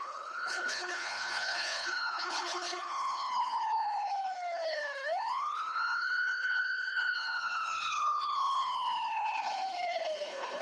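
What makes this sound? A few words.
siren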